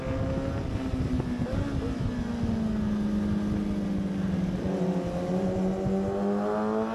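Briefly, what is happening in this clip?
1000 cc superbike engine at race pace, holding high revs.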